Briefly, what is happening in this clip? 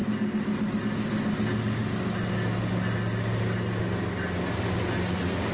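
Freight train passing close: a steady low diesel locomotive drone over the rumble and clacking of wheels on the rails.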